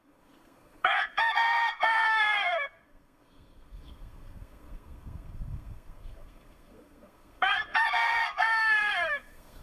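Black Appenzeller Barthuhn rooster crowing twice, each crow about two seconds long and dropping in pitch at its end.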